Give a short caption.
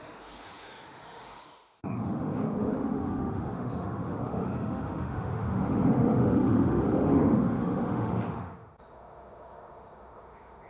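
Long-tailed tits calling at the nest.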